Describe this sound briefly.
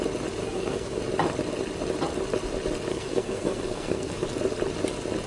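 Creamy chicken sauce simmering and bubbling in a pan over a steady low hum.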